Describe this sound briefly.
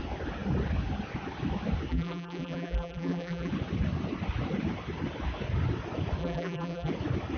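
Gusty wind buffeting the microphone over the steady rush of a shallow river running over riffles.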